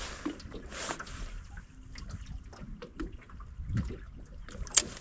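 Water lapping and trickling against a small fishing boat's hull, with a few light clicks and knocks from the rod and reel being handled, among them a low thump about four seconds in and a sharp click about a second later.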